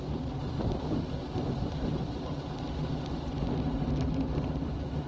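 Wind buffeting the microphone of a camera carried on a road bike descending at speed, a loud steady rumble that rises and falls.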